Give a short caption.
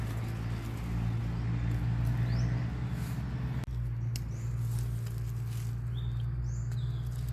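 Small birds chirping again and again over a steady low drone, in the open.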